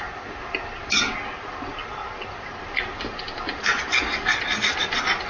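Knife and fork clinking and scraping on a dinner plate as food is cut: a sharp clink about a second in, another near three seconds, then a quick run of light clicks over the last two seconds.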